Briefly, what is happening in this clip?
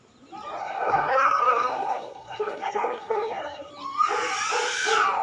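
Gaddi dog whining and yowling in a string of wavering, pitched cries.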